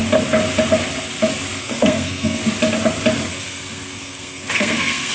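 Garlic and ginger paste frying in hot oil in a non-stick pan, stirred with a spatula that taps and scrapes against the pan several times a second. Near the end the sizzle gets louder as marinated chicken pieces are tipped into the hot oil.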